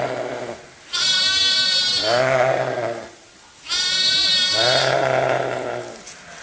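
Young lambs bleating loudly and repeatedly. There are long wavering bleats about every two and a half seconds, with a short one near the end.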